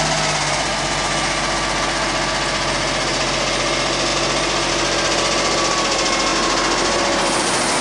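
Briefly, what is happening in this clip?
Kenworth truck's diesel engine running steadily as the tanker rig manoeuvres at low speed, its pitch wavering slowly as the revs change.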